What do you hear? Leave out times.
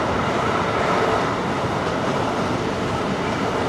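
Class 185 electric freight locomotive passing at speed, pulling an intermodal train of pocket wagons loaded with truck semitrailers.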